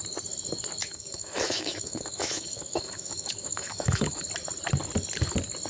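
Close-up eating sounds of rice and cooked greens being eaten by hand: chewing and lip smacking with irregular wet clicks, and fingers mixing rice on a steel plate. A few sharper smacks come a little past the middle.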